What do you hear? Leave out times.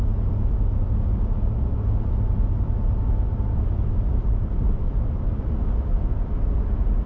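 Steady in-cabin road noise of a car driving along a highway: a low, even rumble of tyres and engine with no changes.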